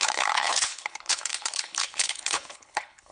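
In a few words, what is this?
plastic bag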